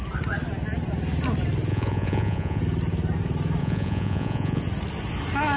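A motor vehicle engine running close by, its low rumble building about half a second in and easing off near the end.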